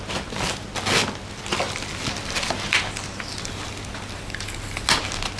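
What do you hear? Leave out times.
Thin plastic wrapping sheet rustling and crinkling in short spells as it is pulled off by hand.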